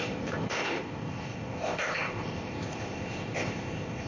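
Metal clanks of a bus wheel and its clamping hardware going onto a wheel balancer's shaft: a sharp clank just after the start, a louder double clank just before the first second, then lighter knocks around two seconds and three and a half seconds in.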